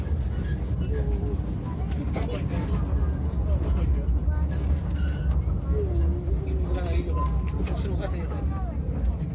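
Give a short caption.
A small narrow-gauge steam train running, heard from the coach just behind the locomotive: a steady low rumble with scattered clicks of the wheels on the track.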